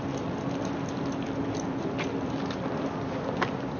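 Outdoor background noise: a steady low hum with faint, scattered light clicks and rustles.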